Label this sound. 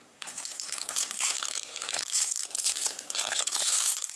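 foil wrapper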